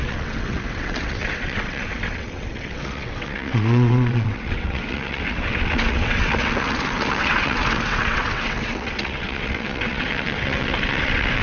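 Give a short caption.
Steady rushing noise of wind and wheels rolling over a dirt track while moving along it.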